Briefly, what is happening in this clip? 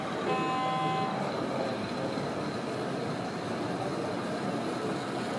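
O gauge tinplate model train running steadily along its track.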